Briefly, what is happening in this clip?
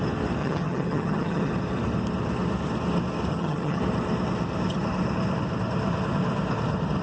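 Steady road and engine noise heard inside a moving pickup truck's cab, a low even rumble with a faint hum.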